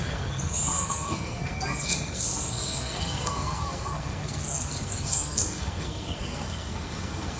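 Birds chirping, with short high calls and repeated warbling notes over a steady low background rumble.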